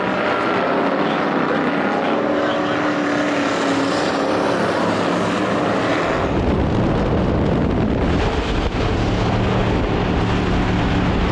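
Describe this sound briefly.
Ford Crown Victoria stock cars racing on a dirt oval. First the engines of passing cars are heard from trackside.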